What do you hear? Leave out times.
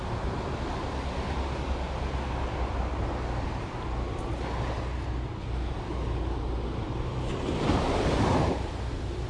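Small surf breaking and washing up the beach in repeated swells.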